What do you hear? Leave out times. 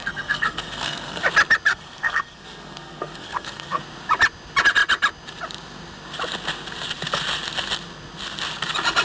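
European badger calling: several bursts of quick, rapidly repeated short calls over a steady background hiss.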